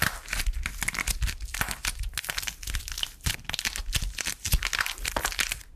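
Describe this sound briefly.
Dried plaster-clay coating cracking and crunching as hands squeeze and break it over soft clay, a dense run of small crackles.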